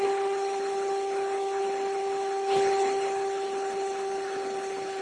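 A steady electrical hum: one unchanging pitched tone with a weaker tone an octave above it, and a faint click about two and a half seconds in.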